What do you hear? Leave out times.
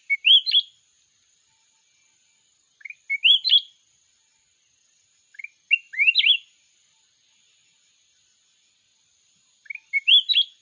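Bulbul singing.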